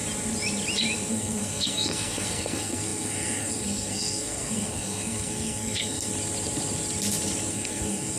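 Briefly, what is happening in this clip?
Bush ambience: a steady high-pitched insect drone with scattered short bird chirps and a few sharp clicks or snaps.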